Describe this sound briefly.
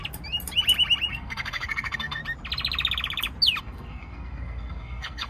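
Pet canaries singing almost without pause: long, fast trills and runs of quick repeated chirps, with many short rising notes.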